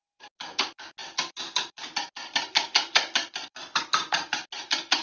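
Egg and ghee mixture being beaten by hand in a bowl into a thick paste: the utensil clicks against the bowl in a quick, even rhythm of about six strokes a second.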